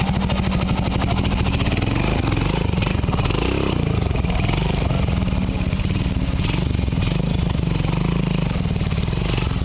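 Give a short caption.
Classic trial motorcycle engines running and being blipped as riders climb steep dirt sections.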